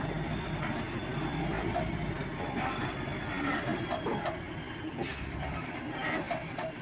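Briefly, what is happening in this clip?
Log truck's engine running at low speed as the loaded truck creeps down a steep, rough dirt track, with knocks and rattles from the truck and its load over the ruts and a few short high squeals.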